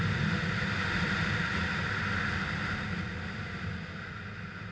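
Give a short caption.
Snowmobile engine running at speed on a snow trail, a steady drone.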